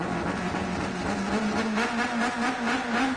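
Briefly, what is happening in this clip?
Drag cars launching and running down the strip, engines revving hard, with the pitch climbing and dropping back at each gear shift.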